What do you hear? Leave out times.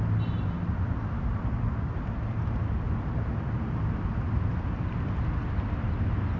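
Steady low rumble of distant road traffic, an even wash of noise with no single vehicle standing out.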